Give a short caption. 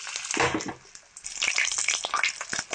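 Batter-coated parshe fish (gold-spot mullet) frying in hot mustard oil in a kadai.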